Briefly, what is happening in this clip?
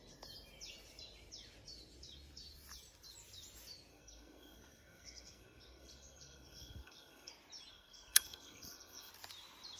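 Weihrauch HW30s spring-piston air rifle being fired: sharp cracks.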